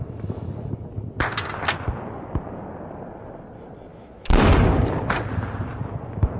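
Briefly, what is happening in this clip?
Gunfire.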